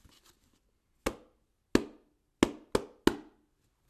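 Five hand taps on a cardboard tissue box, played as a rhythm: two evenly spaced taps, then three quicker ones.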